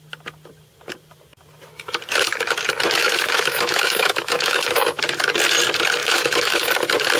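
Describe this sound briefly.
Breda M37 feed strip loader being worked: a few light clicks.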